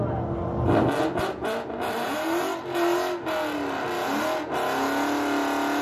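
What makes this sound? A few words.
car engine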